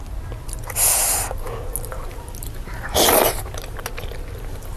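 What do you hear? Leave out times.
Close-miked eating sounds of a person chewing dhido and chicken curry eaten by hand: soft wet chewing and mouth clicks.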